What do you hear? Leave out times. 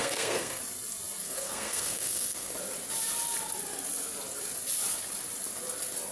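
Pot of water at a rolling boil: a steady bubbling hiss, with several sharp knocks of metal and a glass lid against the pot.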